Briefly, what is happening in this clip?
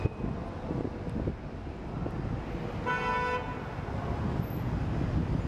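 City street traffic with New York City transit buses and cars passing, engines running low.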